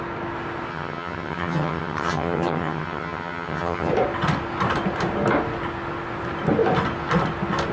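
Consew industrial sewing machine stitching slowly through a leather and cobra-hide belt, a few clunking stitches at an uneven pace, starting about one and a half seconds in over a steady hum.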